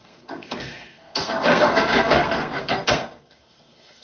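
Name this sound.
frying pan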